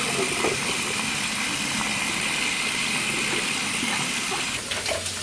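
Bathroom sink tap running steadily, the water stream splashing onto a cloth rag held under it; the flow stops about four and a half seconds in.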